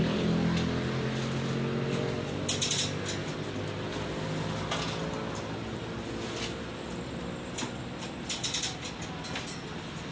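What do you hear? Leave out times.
Mercedes-Benz OF-1722M city bus with its OM-924 LA four-cylinder inline diesel engine running under load.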